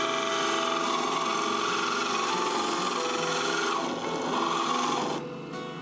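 Gemstone being ground on a spinning 100-grit faceting lap, a steady rasping hiss of the stone cutting the main facets, which drops away about five seconds in as the stone comes off the lap.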